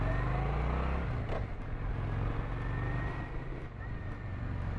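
2005 Kawasaki Vulcan 800's V-twin engine running under way. Its pitch rises over the first second or so as the bike pulls away, then holds steady, under wind and road noise.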